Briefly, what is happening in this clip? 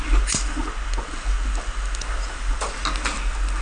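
A hardwood dowel rubbing against a wooden handle spinning in a small lathe, burnishing it smooth, over the steady low hum of the lathe's motor.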